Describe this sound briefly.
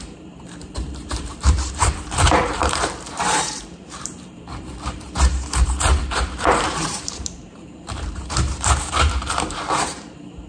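A kitchen knife cutting the rind off a pineapple on a cutting board: irregular knocks of the blade into the board with scraping and rubbing in between.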